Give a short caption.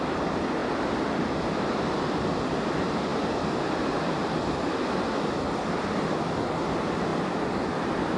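Pacific Ocean surf breaking on the beach, heard as a steady, unbroken wash of waves with no separate crashes standing out.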